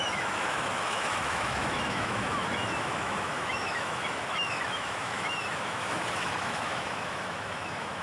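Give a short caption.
Sea waves washing onto a shore.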